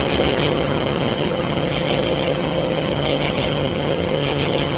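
Night-time crickets chirping: a steady high-pitched chorus with louder bursts of pulsed trills every second or two, and a faint steady hum underneath.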